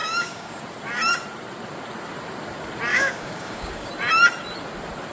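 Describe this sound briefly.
Waterfowl calling over a rushing creek.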